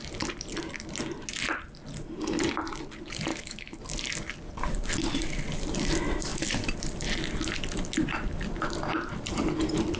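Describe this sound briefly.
Close-miked eating sounds: wet chewing and smacking of kimchi stew with pork back ribs and rice, with many short clicks and crackles throughout.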